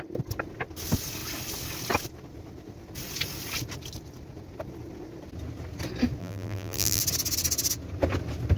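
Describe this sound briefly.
Kitchen cleaning sounds: a steady rush of running tap water with frequent clinks and knocks of metal hob grates and dishes being handled. The sound stops and starts abruptly several times.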